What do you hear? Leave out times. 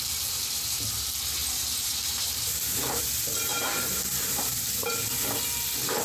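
Onions, green chillies and soaked chana dal sizzling steadily in hot oil in a metal pan.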